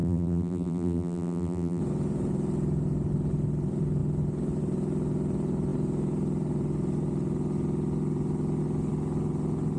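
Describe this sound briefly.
Motorcycle engine running at a steady cruising speed, its note holding an even pitch with no revving.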